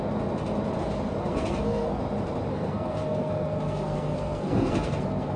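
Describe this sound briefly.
Onboard sound of a Mercedes-Benz O530G Citaro G articulated bus under way: the diesel engine runs steadily while a drivetrain whine rises in pitch a few times as the bus gathers speed. Occasional short knocks and rattles are heard.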